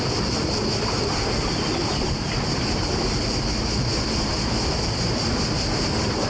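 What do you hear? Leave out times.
Steady, high-pitched chorus of insects buzzing without a break.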